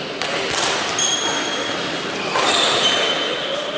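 Badminton play in a large hall: sharp racket hits on the shuttlecock and brief squeaks of shoes on the court floor, over steady hall noise.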